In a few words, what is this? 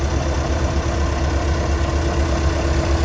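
truck engine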